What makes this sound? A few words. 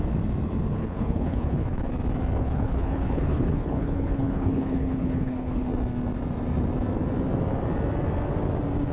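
motorcycle engine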